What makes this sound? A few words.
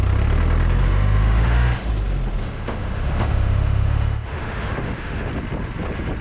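vehicle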